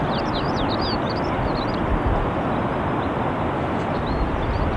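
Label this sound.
birds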